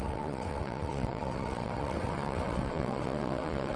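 Electric rack-railway train running slowly into a station: a steady rumble with a faint high whine.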